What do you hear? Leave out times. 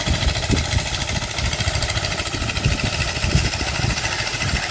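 Small engine of a two-wheel hand tractor working a flooded rice paddy, running steadily at a distance. A low, gusty rumble of wind on the microphone lies under it.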